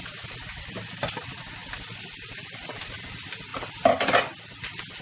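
Chopped garlic and onion sizzling in oil in a nonstick frying pan, with light scraping of a wooden spatula. About three and a half seconds in there is a louder, brief scrape and sizzle as chopped green vegetables are pushed off a plate into the hot pan.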